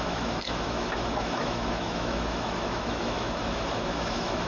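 Four small sharp clicks in the first two seconds, the first the loudest, as the metal CO2 magazine of an airsoft pistol is handled while its cartridge is being screwed in. A steady low hum runs underneath.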